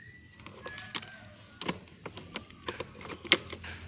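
Wooden toy train cars and track pieces clacking against each other and the plastic storage box as they are put back in: a string of sharp knocks in the second half, one louder than the rest.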